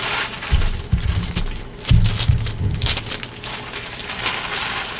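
Trading cards and packs handled on a table, rustling, with a few dull knocks about a second and two seconds in.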